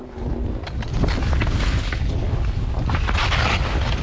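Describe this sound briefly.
Skis sliding and turning through deep powder snow, with wind buffeting the helmet camera's microphone in a heavy rumble.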